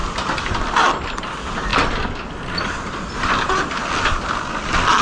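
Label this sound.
footsteps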